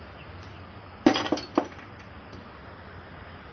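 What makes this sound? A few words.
alternator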